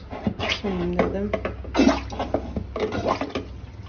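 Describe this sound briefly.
Thick bleach poured from a plastic bottle into a basin of hot water holding stove grates, with knocks and clatter of handling.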